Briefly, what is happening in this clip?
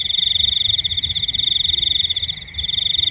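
Frogs and insects calling: a high, pulsed trill runs in long stretches with brief breaks, over a fainter steady high tone.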